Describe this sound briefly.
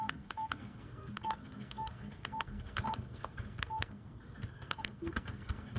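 Iridium 9555 satellite phone's keypad beeping as a number is dialled.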